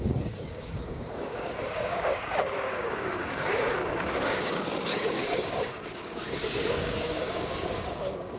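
Arrma Outcast 8S, a 1/5-scale brushless electric RC stunt truck, driving on sand: its motor whine rises and falls again and again with the throttle, over the hiss of its tyres churning sand.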